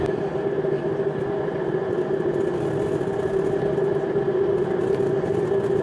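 A steady mechanical hum, such as a motor or fan running, made of several even, unchanging tones.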